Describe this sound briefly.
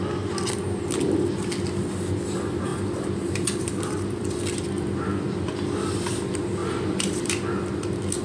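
Hands handling a plastic chocolate-bar wrapper and a toy drone's plastic frame.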